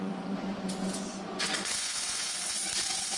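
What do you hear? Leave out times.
MIG welder arc crackling and hissing as welds are laid on thin sheet steel.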